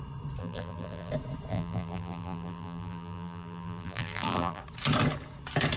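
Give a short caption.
Kitchen handling sounds: a string of sharp clicks and knocks as bottles, a glass and cookware are picked up and set down on a stone countertop.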